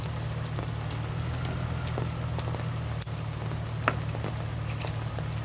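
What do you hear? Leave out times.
A few light clicks and taps, revolvers and cartridges being handled at a table, over a steady low hum.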